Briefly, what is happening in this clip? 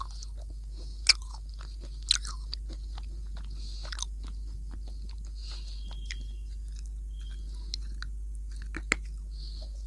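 Close-up biting and chewing of a hard, brick-like piece of baked clay.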